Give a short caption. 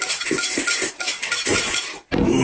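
Noodles slurped noisily from a plate, with chopsticks clicking against the dish.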